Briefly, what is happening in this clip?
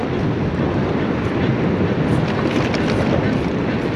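Outdoor noise in several short cuts: wind rushing over the microphone of a moving bicycle rider.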